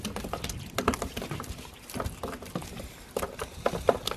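Irregular knocks, taps and slaps on wooden wharf decking: footsteps on the boards and a freshly landed kahawai flapping on the deck.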